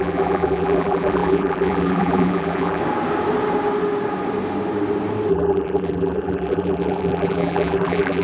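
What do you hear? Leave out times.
A train passing through a station: a steady rush of wheels on rails.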